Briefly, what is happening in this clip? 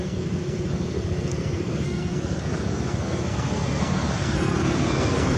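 Steady low rumbling background noise, swelling for a while mid-way.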